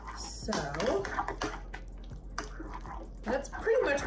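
A spoon stirring a thick, wet ricotta-cheese mixture in a ceramic bowl, with light clicks of the spoon against the bowl; a woman speaks briefly over it about a second in and again near the end.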